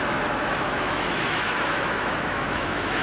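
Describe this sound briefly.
Hockey skate blades hissing and scraping on the ice as players stride and cut through a drill, repeated scrapes over a steady background din.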